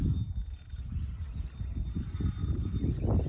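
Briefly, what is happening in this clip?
Fishing reel being cranked to wind in line, an uneven mechanical rattling with knocks from handling the rod.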